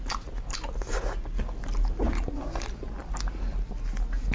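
Close-miked eating of chili-covered fish: chewing and biting with wet mouth smacks and a scatter of sharp clicks.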